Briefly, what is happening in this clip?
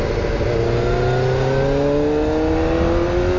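Motorcycle engine accelerating through the gears, its pitch rising in pulls.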